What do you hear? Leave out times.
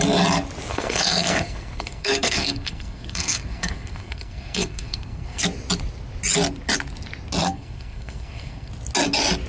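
Metal fork scraping and knocking against the inside of a cast-iron pot while stirring a thick stew: irregular short scrapes.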